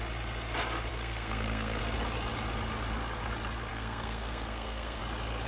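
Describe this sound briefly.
Heavy diesel engine of earthmoving machinery running steadily at a low, even pitch.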